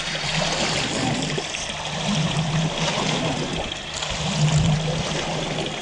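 Water lapping and trickling against a small boat's hull, with a low hum underneath that swells louder a few times.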